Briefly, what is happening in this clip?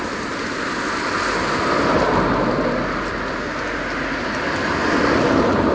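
Outdoor wind noise: a steady rushing sound that swells and eases slowly a few times.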